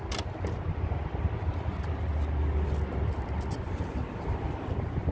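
Steady low outdoor background rumble, heaviest about halfway through, with a few sharp clicks.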